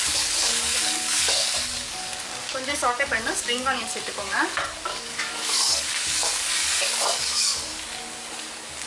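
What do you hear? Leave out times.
Onions and green capsicum sizzling in hot oil in a carbon steel wok, stir-fried with a perforated metal spatula that scrapes and clatters against the pan again and again.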